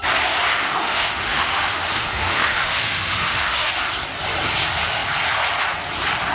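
F/A-18 Hornet's twin General Electric F404 jet engines at takeoff thrust, a loud, steady rushing jet noise as the fighter rolls down the runway and lifts off. The sound drops out for a split second just after the start.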